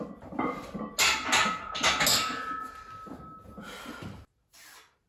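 A 300 lb barbell is racked on steel Rogue squat stands after a set of squats, with heavy breathing from the lifter. Two loud metal clanks come about a second apart, and a ringing tone hangs on for a couple of seconds after them.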